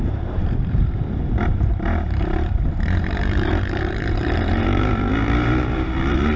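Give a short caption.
Racing ATV engine running hard and close, its pitch rising and falling several times as the throttle opens and closes, with sharp knocks and clatter from the rough dirt track.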